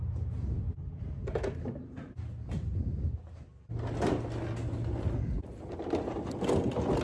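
Beta tool trolley's trays and the loose tools in them rattling and knocking over the low drone of a moving vehicle: the unlocked trays shaking and sliding open in transit. Near the end the trolley rattles as it is wheeled over grass.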